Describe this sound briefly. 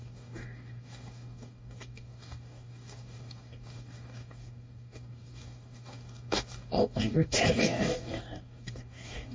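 Wired ribbon loops rustling and crinkling as they are fluffed and pulled into place by hand: scattered soft rustles over a steady low hum.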